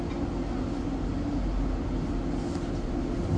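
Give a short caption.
Wuppertal Schwebebahn suspended railway car running: a steady rumble with a constant hum.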